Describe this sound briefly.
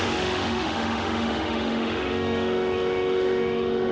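Tuned diesel drag trucks at full throttle, their engine notes climbing and dropping with gear changes. The sound comes in several loud clips cut together, with abrupt breaks between them.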